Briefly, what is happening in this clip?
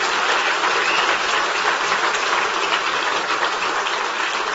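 Audience applauding.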